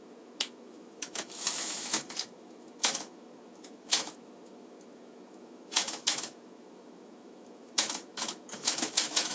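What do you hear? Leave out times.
1956 Smith-Corona Silent Super manual typewriter being typed on.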